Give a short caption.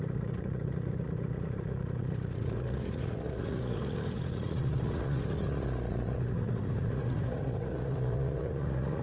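Motorcycle engine running under way.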